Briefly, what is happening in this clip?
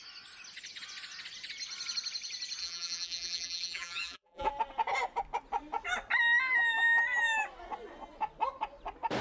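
Gulls calling in several bursts of harsh, repeated cries with short gaps between them.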